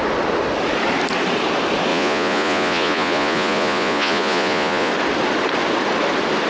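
Creek water running steadily, with a few faint clicks scattered through it, about a second or more apart.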